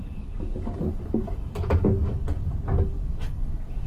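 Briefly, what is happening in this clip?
Scattered light knocks and clicks as a cordless circular saw and its metal track saw guide are handled and positioned on a plywood sheet, the saw not running, over a steady low rumble.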